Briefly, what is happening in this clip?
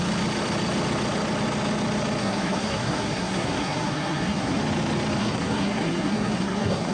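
Diesel engine of a John Deere 5115M tractor idling steadily, heard up close.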